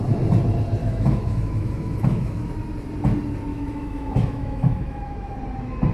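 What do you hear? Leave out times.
Copenhagen S-tog electric multiple unit (DSB Litra SA) rolling along the platform as it slows: its motor whine falls slowly in pitch over a low rumble.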